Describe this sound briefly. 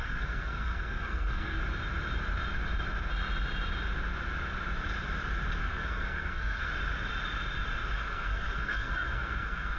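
Yamaha Mio Classico scooter's small single-cylinder engine running under way, with steady wind rumble on the helmet-mounted action camera and general traffic noise around it.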